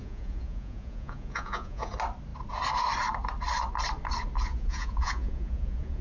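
Threaded parts of an adapted projector lens being screwed together by hand. A sharp click about two seconds in is followed by a run of short rasping strokes, about four a second, as the threads are turned.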